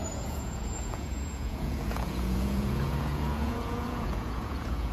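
A car driving past on the street, its engine hum swelling about halfway through over a steady low traffic rumble.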